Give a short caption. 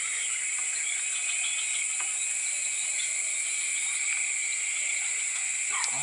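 Steady chorus of insects: a continuous high-pitched drone sitting at two pitches, one shrill and one higher still.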